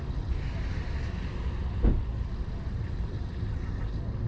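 A steady low outdoor rumble with light handling noise as a sneaker is turned over in the hands. A single soft knock comes about two seconds in.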